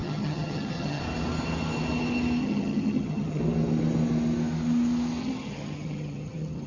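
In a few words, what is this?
diesel train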